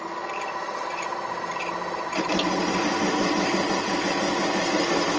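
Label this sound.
lathe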